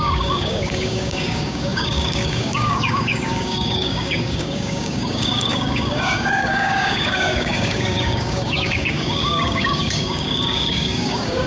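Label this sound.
rooster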